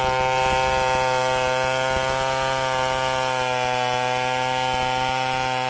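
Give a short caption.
Tecomec chainsaw ripping a coconut log lengthwise into lumber, freehand.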